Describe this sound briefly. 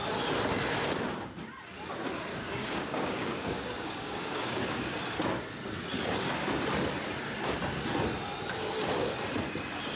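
Radio-controlled demolition derby cars running and crashing: their motors whining and tyres scrubbing on a plywood floor, with repeated knocks as the plastic bodies ram each other and brief high squeals.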